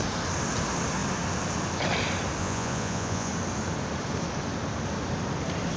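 Steady city street traffic noise, an even hiss with no single vehicle standing out.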